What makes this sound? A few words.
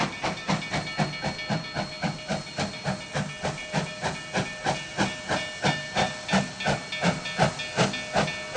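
steam locomotive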